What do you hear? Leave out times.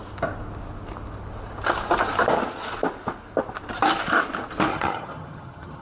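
Sledgehammer blows smashing the wooden case of a dismantled piano.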